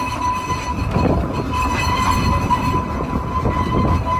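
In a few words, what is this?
steam train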